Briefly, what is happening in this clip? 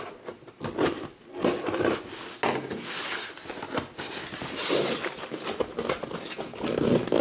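Toy packaging being handled and opened by hand: irregular clicks, knocks and rustling of cardboard and plastic.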